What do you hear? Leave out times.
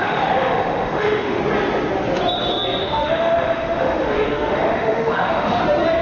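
Indistinct voices of players and spectators echoing in a large indoor pool hall.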